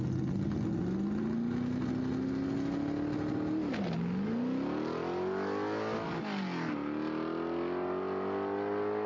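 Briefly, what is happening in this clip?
Loud 410-cubic-inch small-block Ford V8, a bored-and-stroked 351 Windsor, in a 1986 Fox-body Mustang GT at full throttle, climbing in pitch through the gears of its manual transmission. The pitch falls sharply at each upshift and climbs again.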